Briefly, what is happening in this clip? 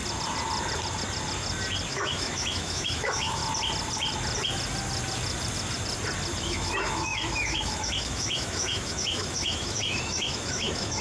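Birds chirping in rapid, repeated short notes over a steady high-pitched insect trill.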